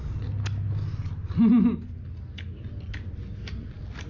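Mukbang eating sounds: scattered sharp mouth clicks and smacks of chewing. About one and a half seconds in comes a short, loud voiced sound from the eater, the loudest thing here.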